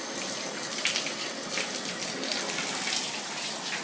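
Water running into a bath, a steady rush with irregular splashes, turned back on to rinse shampoo off a small dog.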